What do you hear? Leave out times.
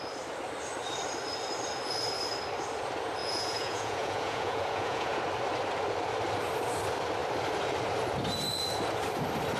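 Diesel locomotive hauling a train of passenger coaches, approaching under power and growing steadily louder.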